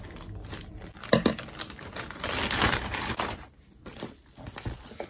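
Plastic postal mailing bag crinkling and rustling as it is torn open and a cardboard box is slid out of it, with the densest rustling around the middle and a few lighter crackles near the end.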